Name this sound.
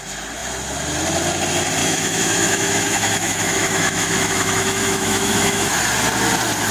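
jeep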